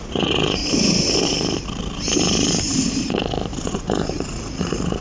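A domestic cat purring close up, in repeated swells about a second long as it breathes in and out.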